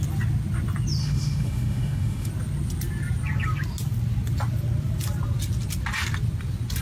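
Small twig fire crackling, with scattered sharp pops, strongest about four and six seconds in, over a steady low hum. A few short bird calls come about three to four seconds in.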